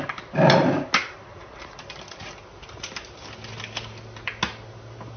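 Scattered light clicks and taps of food and packaging being handled on a kitchen counter, with a brief loud rustle just under a second in. A low steady hum comes in a little past halfway.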